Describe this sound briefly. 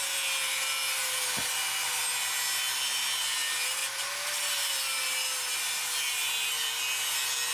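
DeWalt angle grinder with an abrasive cut-off wheel cutting through a galvanized steel post pipe: a steady, loud grinding hiss over a constant motor whine. The whine sags slightly.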